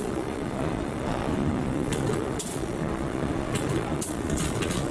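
Car assembly-line factory floor: a steady machinery hum, with scattered sharp clicks and clacks of tools and parts being handled, several of them close together near the end.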